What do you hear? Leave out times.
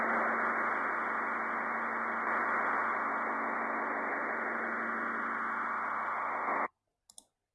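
Static hiss from a recording of a radio broadcast being played back.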